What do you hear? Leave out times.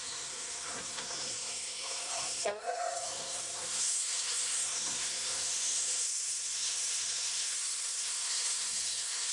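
Abt rack tank steam locomotive hissing steadily as steam escapes from its open cylinder drain cocks.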